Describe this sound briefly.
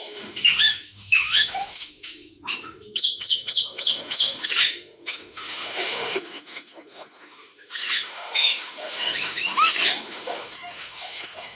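Asian glossy starling singing a long, rapid run of varied chirps, whistles and short trills, some phrases fast series of repeated whistled notes, with brief pauses between phrases.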